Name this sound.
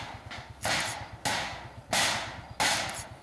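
knocks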